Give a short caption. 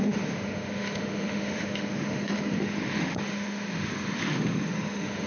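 A sailboat's engine running with a steady, even hum as the boat motors along, over wind and water noise.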